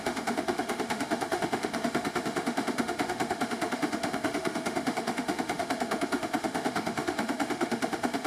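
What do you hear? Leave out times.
Advance steam traction engine working under load on a belt-driven dynamometer, its exhaust beating in a rapid, steady rhythm.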